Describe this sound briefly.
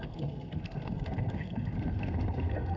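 Muffled underwater water noise heard through a diving camera's housing.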